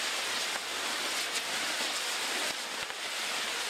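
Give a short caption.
Fireworks crackling and fizzing continuously.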